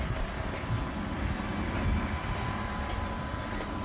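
Ford F-150's 5.0-litre V8 idling: a faint, steady low rumble.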